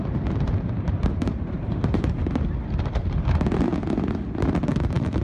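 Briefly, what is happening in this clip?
Aerial fireworks bursting in a rapid, unbroken barrage of bangs and crackles over a heavy low rumble.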